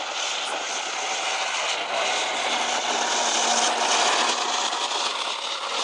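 Soviet T-55 tank driving by, its V-12 diesel engine running steadily.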